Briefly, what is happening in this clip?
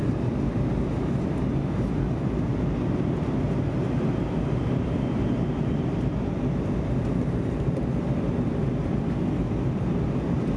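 Airbus A320 cabin noise in flight: a deep, even rumble of engines and rushing air heard from inside the cabin by the wing.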